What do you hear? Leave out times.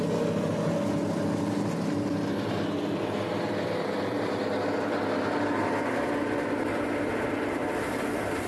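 Plastic shredder running steadily and chopping plastic into small flakes: a continuous machine drone with several steady tones over a noisy rush.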